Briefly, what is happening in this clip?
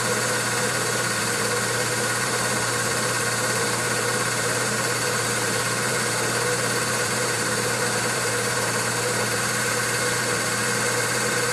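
Film projector running: a steady mechanical whirr and hum that holds unchanged.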